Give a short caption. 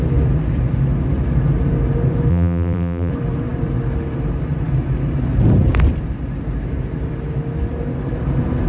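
A car driving, with steady engine and road rumble and an engine note that rises and falls. A few sharp knocks break through.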